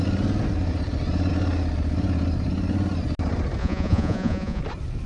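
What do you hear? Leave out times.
Aprilia Tuareg 660's parallel-twin engine running under throttle while the bike is ridden off-road, heard from the rider's helmet.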